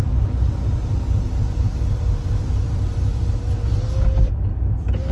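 Steady low rumble of a car's engine and tyres heard from inside the moving car, with a brief knock near the end.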